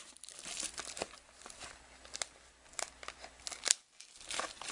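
Plastic shrink-wrap being torn and peeled off a sealed trading-card box, crinkling with irregular sharp crackles and snaps; a louder snap about four seconds in is followed by a brief lull.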